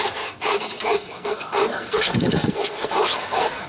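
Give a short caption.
Close rubbing and scuffing noises as a dog mouths a person's forearm and tugs it along, fur and skin brushing near the microphone.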